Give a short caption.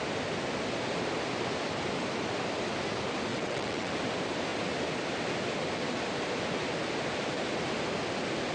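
Rushing water of a gorge river and its waterfalls, a steady full roar with the stream running high.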